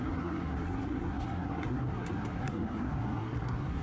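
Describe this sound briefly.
Interior of a moving rail passenger car.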